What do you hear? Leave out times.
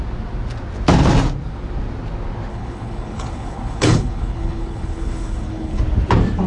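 A BakFlip hard folding tonneau cover on a pickup bed being folded back down and shut.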